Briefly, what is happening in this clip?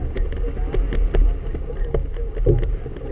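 Wind buffeting the camera's waterproof housing over choppy harbour water slapping against a small boat's hull: a steady, loud low rumble with scattered short knocks.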